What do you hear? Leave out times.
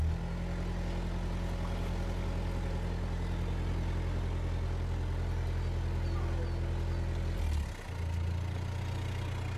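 Narrowboat's diesel engine running steadily at low revs beside the tiller.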